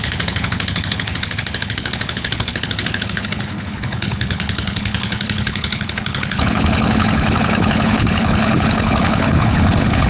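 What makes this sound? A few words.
boat engine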